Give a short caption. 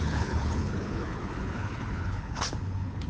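Steady low rumble of road traffic.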